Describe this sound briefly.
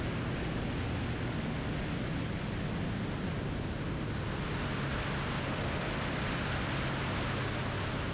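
Vehicle driving at steady highway speed: a constant engine drone under loud road and wind noise.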